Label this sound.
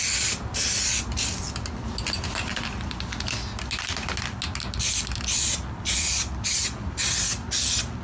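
spray can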